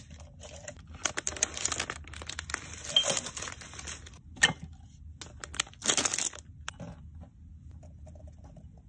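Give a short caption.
Candy restocking by hand: plastic snack packets crinkling and tearing, and sweets and small biscuits dropped and poured into glass jars in a string of separate clinks, clatters and rustles.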